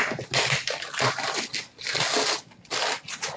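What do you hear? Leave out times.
Hockey card packs torn open by hand: bursts of tearing and crinkling packaging, with many short rustles and taps as the cardboard and cards are handled.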